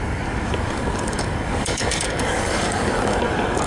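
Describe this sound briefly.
Fishing reel being cranked.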